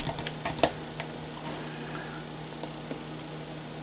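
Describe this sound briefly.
Small clicks and rustles of hands working a rubber RC truck tire and a plastic super glue bottle.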